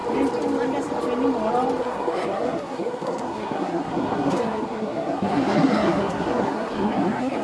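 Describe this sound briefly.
Metro train running, heard from inside the carriage.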